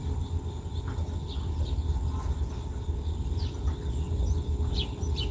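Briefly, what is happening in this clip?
Outdoor backyard ambience: a steady high insect drone, with scattered short bird chirps and calls throughout, over a low rumble.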